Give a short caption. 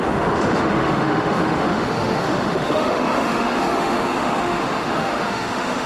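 Freight train of container wagons passing on the track: a steady roll of wheels on rail that swells and eases as the train goes by, with thin high wheel squeals now and then.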